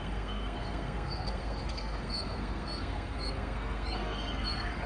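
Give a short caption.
Road traffic crossing railway tracks: motorcycles, scooters and auto-rickshaws running at low speed with a steady engine rumble.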